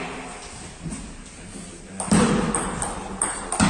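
Table tennis ball being struck with the paddles and bouncing on the table in a rally that starts about two seconds in: sharp, echoing knocks with lighter clicks between them.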